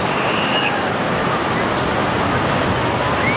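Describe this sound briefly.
L&T Systems compact steel roller coaster with mine-train-styled cars running its circuit: a steady rushing rumble from the train on the track. A few short high squeals rise and fall over it.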